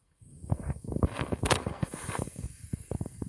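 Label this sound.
snake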